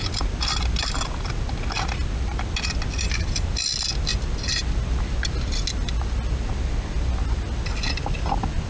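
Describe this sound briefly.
Irregular light clicks and short scrapes of hard objects against rock and broken shell, as a hand works a small metal tool into a rock crevice.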